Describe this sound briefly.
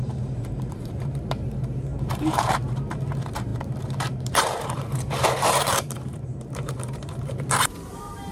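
Hands scraping and peeling the sealed lid off a plastic cup of ice: scattered clicks and crinkling with a few louder tearing noises.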